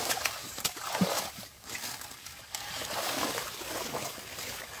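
Splashing, sloshing and squelching of hands and feet working through shallow muddy water, in irregular bursts with small sharp splatters.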